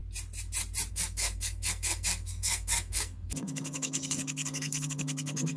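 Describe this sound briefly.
Workshop noise in several spliced stretches: a steady low mechanical hum with scattered light clicks.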